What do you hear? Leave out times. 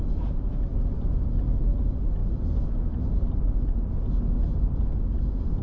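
Steady low rumble of a car's engine and tyres on the road, heard inside the cabin while driving.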